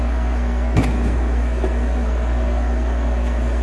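Steady low background hum, with one sharp click about a second in and a faint tick near the end as the plastic battery pack housing is handled.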